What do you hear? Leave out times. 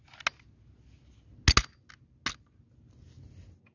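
RPD light machine gun giving about nine sharp cracks at uneven intervals, some in quick pairs.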